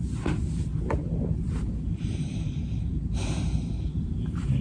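A woman breathing out audibly through the nose twice, over a low rumble, after two sharp clicks about half a second apart near the start.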